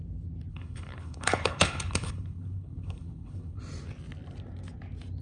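Hard plastic clamshell lure package being handled, crinkling and clicking. There is a cluster of sharp crinkles about one and a half seconds in, then scattered faint clicks.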